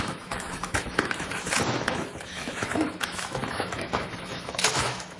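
Brown paper packaging crinkling and rustling as a parcel is opened by hand, with quick taps and a few knocks from handling.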